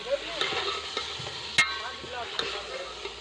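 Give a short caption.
Chicken pieces sizzling as they fry in oil in a metal pot while a metal ladle stirs them.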